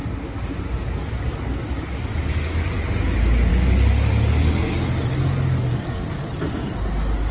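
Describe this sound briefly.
City street traffic.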